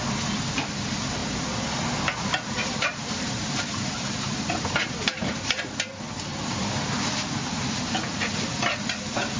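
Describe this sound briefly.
Minced meat sizzling on a wide steel griddle while a metal spatula stirs and scrapes it, with frequent sharp clicks and scrapes of metal on metal over the steady frying.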